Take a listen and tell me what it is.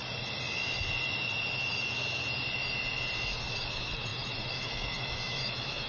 Costa Rica 3 Insects
ambiance, central-america, costa-rica, field-recording, insects, nature, night-time, nighttime, summer